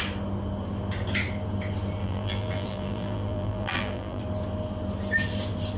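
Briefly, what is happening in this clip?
Kitchenware being handled on a countertop.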